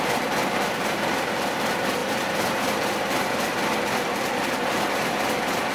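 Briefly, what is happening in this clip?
A Number 1 Lane circular sawmill running, its large circular blade spinning under power from an International UD18 diesel engine while a log is sawn into boards. The mill and engine make a steady, loud mechanical noise with a constant hum.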